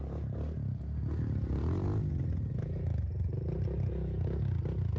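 Dirt bike engine revving as the rider pulls away: the pitch rises and falls about a second in, then the engine runs on with a throbbing pulse.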